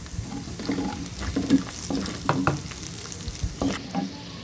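Onions and ground spices sizzling in hot oil in a pan, with a spatula scraping and tapping against the pan as they are stirred. There are several irregular scrapes, the loudest about one and a half to two and a half seconds in.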